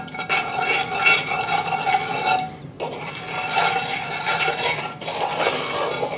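A utensil stirring a soy-sauce-and-sugar sauce, scraping steadily around the bottom of the pan with a faint metallic ring, briefly pausing about two and a half seconds in. The scrape at the bottom is how the cook tells whether the sugar has dissolved yet.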